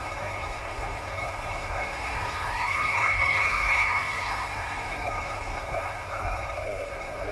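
Milling/drilling machine running as a drill bit bores into an aluminium part held in a vise, over a steady motor hum. A whine rises in pitch and falls again, loudest about halfway through.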